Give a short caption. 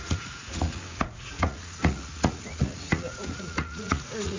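Frozen ground beef being chopped apart in an enamelled cast-iron pot.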